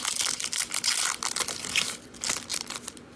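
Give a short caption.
Foil wrapper of a trading card pack being torn open and crinkled by hand.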